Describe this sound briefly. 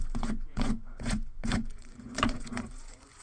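Hard objects handled and knocked down on a hard surface: one knock.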